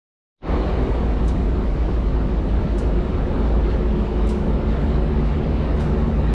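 An engine running steadily, a loud low drone that starts abruptly about half a second in, with faint high ticks about every second and a half.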